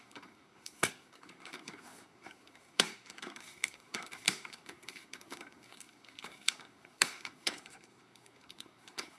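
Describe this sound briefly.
Plastic snap-in clips of an ASUS TUF FX505D laptop's screen bezel popping loose as the bezel is pried off by hand.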